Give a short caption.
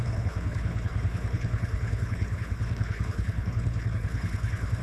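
John Deere tractor engine running steadily.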